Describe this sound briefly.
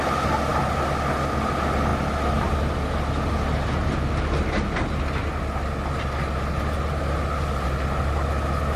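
Diesel engine of a heavy earthmoving machine running steadily, with a low drone and a steady whine above it.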